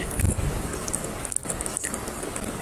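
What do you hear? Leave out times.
A person eating chicken curry and rice by hand: wet chewing and biting with many small, irregular mouth clicks and smacks.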